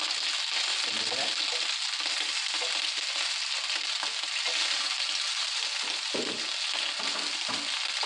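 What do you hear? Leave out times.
Pieces of Italian sausage sizzling in a hot wok, a steady hiss with scattered sharp crackles, while a wooden spatula scrapes and turns them.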